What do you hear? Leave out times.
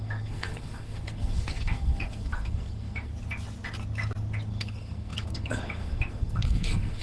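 Irregular light ticks and scrapes of old water pump gasket being worked off the mating surface of a GM LS engine block.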